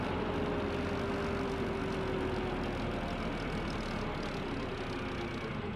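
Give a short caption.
Tractor engine running under load, driving a PTO-powered Mech Maxx TSG61 stump grinder as its cutter wheel grinds into a stump: a steady, dense mechanical din. Its pitch sags slightly a couple of times as the wheel bites in.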